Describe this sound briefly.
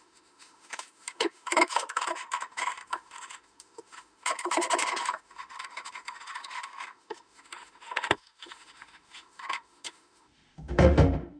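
Handling noise from working a tractor ammeter and its wiring loose from the dash: scattered sharp clicks and small metal rattles of wire terminals and studs, with bursts of rustling and scraping.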